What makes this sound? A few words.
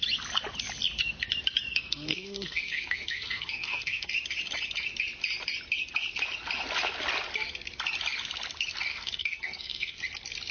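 insects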